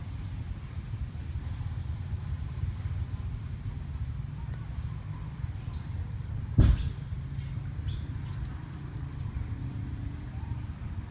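An insect chirping evenly, about three high pulses a second, over a steady low outdoor rumble. One sharp thump about six and a half seconds in.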